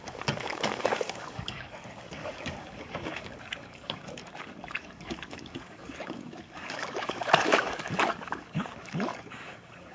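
Lake water sloshing and splashing against a wooden dock as dogs swim, with a louder run of splashes about seven seconds in as a second dog goes into the water and paddles off.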